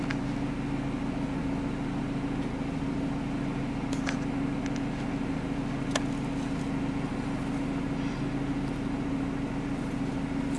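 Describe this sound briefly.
Steady low hum of an idling vehicle engine, with a few faint clicks.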